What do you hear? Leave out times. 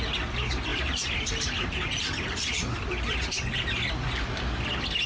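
Many small birds chirping and calling, a busy run of short chirps without a break.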